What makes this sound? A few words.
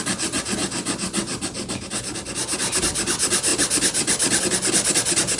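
marker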